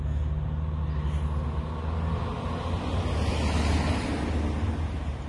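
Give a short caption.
A road vehicle going past.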